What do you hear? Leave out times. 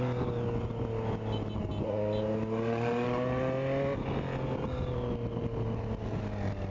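Yamaha MT-09's inline three-cylinder engine heard from the rider's seat, revving up and easing off several times as the bike accelerates and slows in traffic.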